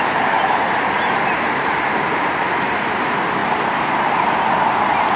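Steady rushing of a fast-flowing river: an even hiss that neither rises nor falls.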